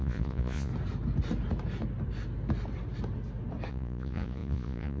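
Two dogs tussling over a toy on a couch: soft scuffling with many scattered small clicks and knocks, over a low steady hum.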